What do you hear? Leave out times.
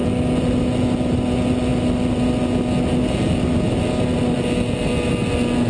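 Electric motor and propeller of a ParkZone T-28 Trojan RC plane, heard from a camera mounted on the plane in flight: a steady hum with a strong rush of wind noise.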